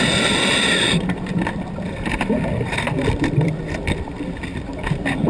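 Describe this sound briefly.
Underwater sound recorded through a camera housing: a scuba diver's regulator breathing.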